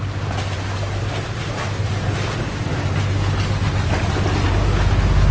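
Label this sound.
boat engine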